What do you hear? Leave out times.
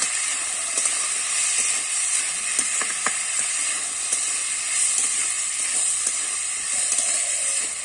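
Sliced flat beans, potatoes and carrots sizzling as they fry in hot oil in a steel karahi, with a steel spatula clicking and scraping against the pan as they are stirred.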